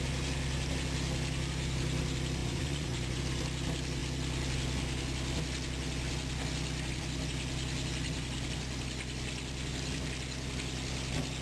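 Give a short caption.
A Panther tank's freshly rebuilt Maybach V12 petrol engine running steadily as the tank drives.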